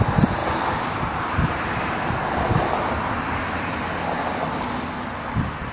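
Wind buffeting the microphone in several low gusts over a steady outdoor background rumble.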